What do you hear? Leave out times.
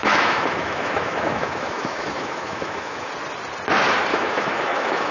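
Aerial firework shells bursting: about ten sharp bangs at irregular intervals, each trailing off briefly.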